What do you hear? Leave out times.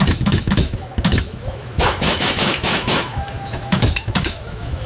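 Pneumatic air hammer rattling against the sheet-metal wheel-arch lip of a Hyundai Santa Fe in short repeated bursts.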